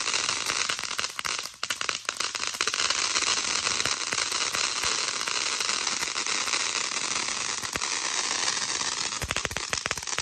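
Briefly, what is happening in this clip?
Ground fireworks.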